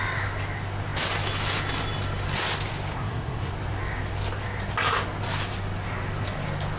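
Plastic bags rustling and crinkling as items are handled, in several short irregular bursts, the loudest about two and a half seconds in, over a low steady hum.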